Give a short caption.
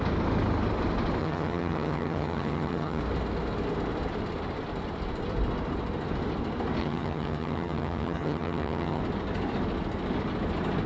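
Small diesel brewery shunting locomotive moving a goods van slowly through the yard, its engine running steadily with the wagons rumbling along the track.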